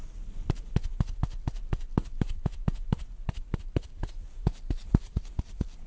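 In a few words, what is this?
makeup puff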